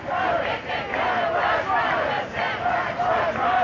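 A crowd of protest marchers shouting a chant together, many voices at once with a pulsing, repeated rhythm.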